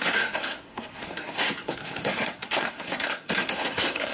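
Cardboard box being handled and moved about on a table: a string of irregular scrapes, taps and rustles, with several sharper knocks.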